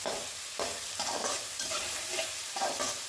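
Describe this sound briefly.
Tomato pieces frying in an onion-garlic masala in a metal kadai while a metal spatula stirs them.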